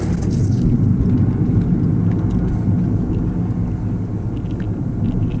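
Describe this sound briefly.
War-film soundtrack played back through home-theater speakers: a muffled, steady underwater rumble.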